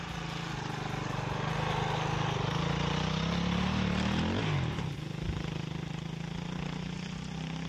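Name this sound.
motorcycle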